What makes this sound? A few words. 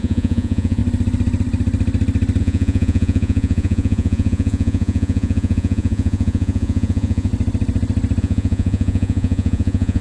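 dirt bike engine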